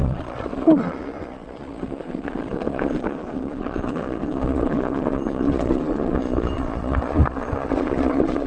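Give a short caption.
Mountain bike rolling fast down a loose dirt and gravel trail: tyres crunching over gravel and the frame and parts rattling under a steady hum, with sharp knocks over bumps.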